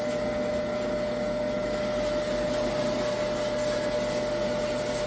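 Electric food grinder with a steel hopper running steadily: a constant motor hum with a thin, steady whine, unchanging throughout.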